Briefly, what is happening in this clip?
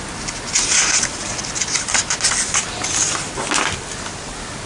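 Comic book's glossy paper cover being handled and turned by hand.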